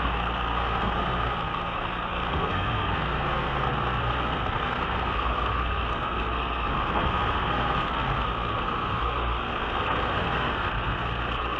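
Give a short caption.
Biplane in flight: a steady engine drone mixed with wind rushing hard over the microphone, unbroken throughout.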